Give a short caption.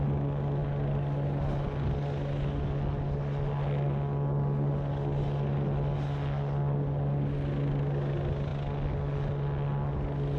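Helicopter running on a ship's helideck: a loud, steady drone with a strong low hum and a stack of steady higher tones, unchanging throughout.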